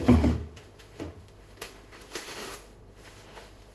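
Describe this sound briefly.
Kitchen handling sounds.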